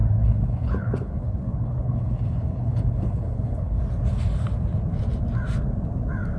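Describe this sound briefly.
A bird calling repeatedly in short, irregular calls, in two runs, over a steady low room hum.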